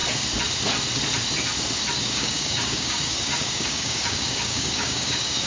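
Wood fire burning in an open fireplace: a steady hiss with scattered crackles and small pops, and a sharper pop right at the start and another about half a second in.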